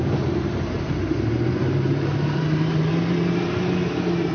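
City bus engine running just ahead, its hum rising in pitch about one and a half seconds in and then holding steady, over the hiss of street traffic.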